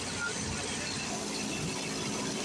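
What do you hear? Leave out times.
Rice mill machine running steadily, a continuous mechanical noise with several held tones at once.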